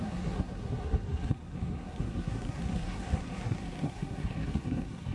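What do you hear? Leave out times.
Motor of a small wooden motorboat running steadily as the boat moves along the water.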